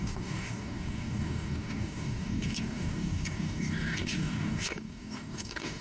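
Kitchen knife slicing a peeled papaya lengthwise on a cutting board, with faint scraping and clicks and a sharp knock about four and a half seconds in as the blade strikes the board, then a lighter tap a second later.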